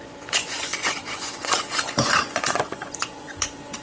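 Light, irregular clicks, taps and brief rustles of hands handling small cosmetics packaging, getting a lip gloss tube out.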